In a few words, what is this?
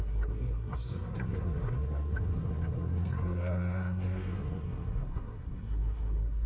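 truck engine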